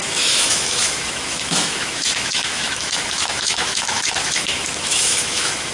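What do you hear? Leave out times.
Silicone spatula stirring a thick melted-chocolate mixture in a glass bowl.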